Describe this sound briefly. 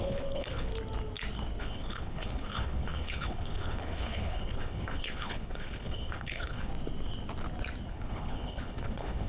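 Close-miked chewing and mouth sounds of someone eating pav bhaji (vegetable mash and soft bread roll): irregular wet smacks and clicks throughout, picked up by a clip-on lapel microphone.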